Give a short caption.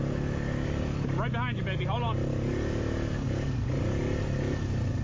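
ATV engine running at low trail speed.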